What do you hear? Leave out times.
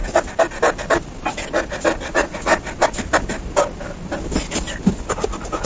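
A man breathing hard and fast in a quick, steady rhythm while doing push-ups, winded well into a long bodyweight workout challenge.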